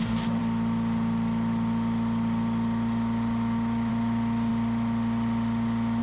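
Small gas-engine wood chipper running steadily at a constant speed while branches are fed into it. Near the end the sound turns brighter and harsher.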